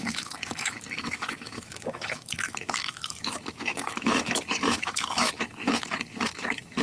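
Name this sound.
eating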